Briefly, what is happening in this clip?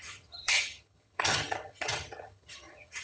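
Whiteboard marker writing on a whiteboard: a run of short scratchy strokes.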